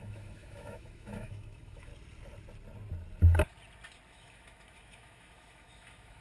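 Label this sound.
boat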